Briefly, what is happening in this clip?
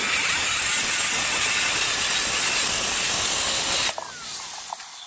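Angle grinder's cut-off wheel cutting through a metal shaft: a loud, steady grinding hiss with a high motor whine.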